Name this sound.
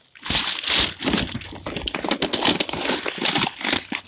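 packing paper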